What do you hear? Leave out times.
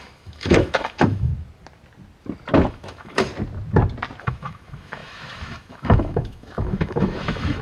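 Chevrolet Silverado pickup doors being opened: a series of sharp latch clicks and thunks as the front and rear crew-cab doors swing open. Footsteps on gravel and rustling come as someone reaches into the cab.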